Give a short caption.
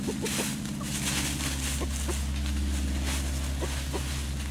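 Chickens scratching and rustling through dry leaves and pine straw as they forage.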